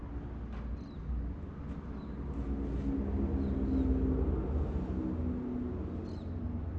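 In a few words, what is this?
drone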